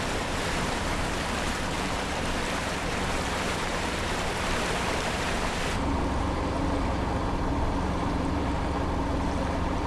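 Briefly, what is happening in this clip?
Wind on the microphone and water rushing along the hull of a sailboat under power, over the low steady hum of its engine.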